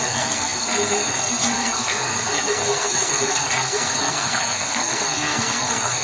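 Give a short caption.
Steady hiss and sizzle of a karahi of curry cooking on a gas burner, steaming under a heap of raw Malabar spinach (pui shak) leaves, with a few short clicks.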